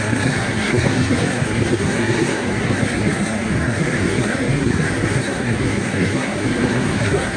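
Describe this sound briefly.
Open-top gondola wagons of a heavy freight train rolling past close by: a loud, steady rumble of wheels on the rails with continuous clatter over the rail joints.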